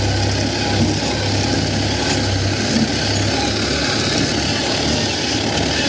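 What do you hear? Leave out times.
Farm tractor's engine running steadily as it hauls a load of rice sacks along a rough dirt track, heard from on board the tractor.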